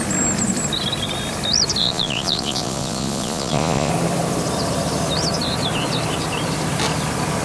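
Small birds chirping in short, wavering calls over a steady outdoor background hiss. About four seconds in, a low steady hum joins the background, and the chirping carries on over it.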